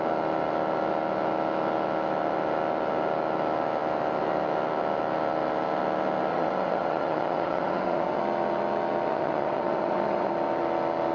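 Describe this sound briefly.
Powered paraglider's paramotor engine and propeller running steadily in flight.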